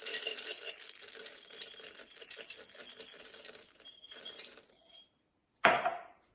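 Nuts being poured into the Thermomix's stainless steel mixing bowl, a dense rattling patter of small hard pieces that runs for about five seconds. A single louder knock follows about a second later.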